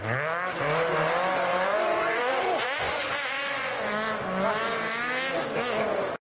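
Rally car engine revving hard, its pitch rising and falling again and again as the car slides through a loose, dusty bend. The sound cuts off abruptly near the end.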